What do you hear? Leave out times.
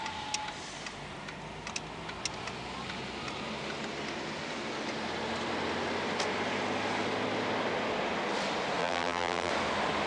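Car engine running with tyre and wind noise, heard from inside a moving car. The engine hum shifts in pitch.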